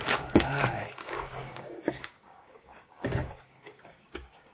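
Crinkling and crackling of a metallic anti-static bag being handled around a motherboard in its cardboard box, busiest in the first two seconds, then a single soft thump of box handling about three seconds in.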